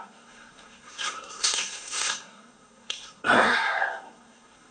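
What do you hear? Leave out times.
Plastic sauce sachet being torn open and squeezed out over a bowl of noodles: small crinkling and clicking sounds, with three short louder rustles spread through.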